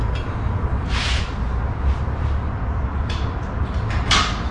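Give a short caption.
Metal hardware being fitted to a steel roof basket.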